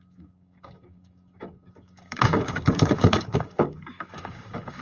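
A rapid, irregular clatter of knocks on a wooden boat deck starting about two seconds in and lasting over a second, followed by fainter rustling.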